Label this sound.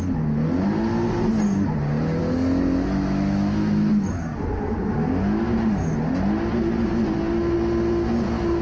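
car engine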